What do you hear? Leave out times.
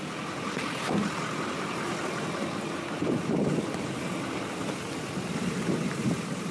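Wind rushing over a handheld phone's microphone in open country.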